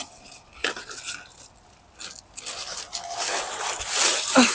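Dry garden vines and leaves rustling and crunching as a hand pushes in among the stems. The rustling is irregular and gets louder and busier in the second half.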